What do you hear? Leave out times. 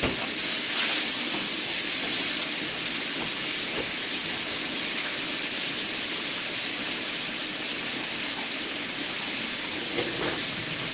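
Steady hiss from the stovetop, where a gas burner is lit under a skillet of heating grease.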